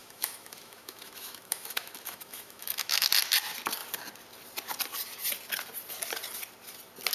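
Cardboard box being opened by hand: scattered clicks and scrapes as the lid tab and flaps are worked loose, with a louder stretch of scraping and rustling about two and a half seconds in.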